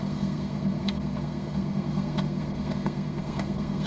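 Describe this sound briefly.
A steady low hum with scattered clicks and knocks of handling.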